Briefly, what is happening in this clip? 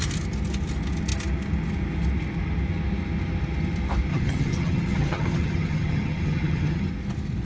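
Steady low rumble inside the cabin of a Boeing 737-800 parked at the gate.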